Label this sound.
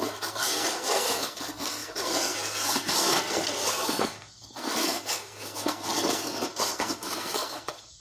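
dog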